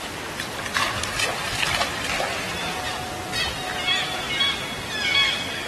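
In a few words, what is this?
animal calls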